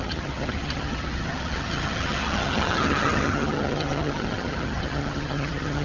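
City street traffic: a vehicle passes, its noise swelling to a peak about two and a half seconds in and then easing off, over a steady low rumble.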